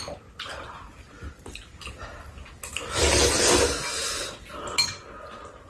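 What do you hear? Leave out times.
Metal spoons and chopsticks clinking and scraping against soup bowls during a meal, with bouts of slurping of hot soup.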